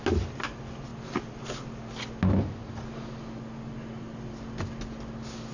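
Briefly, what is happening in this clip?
Bread dough being handled: a plastic bench scraper scraping around a plastic dough tub.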